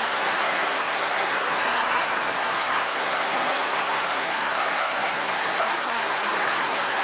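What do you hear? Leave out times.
Steady rush of stream water, an even hiss with no breaks or single events standing out.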